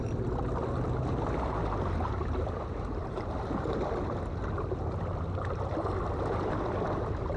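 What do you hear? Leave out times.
Sea water lapping and washing against breakwater rocks.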